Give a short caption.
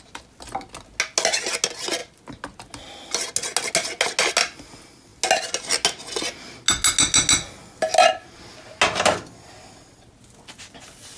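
Metal spoon clinking and scraping against a ceramic slow-cooker crock while vegetables and cream of chicken soup are spread around in it.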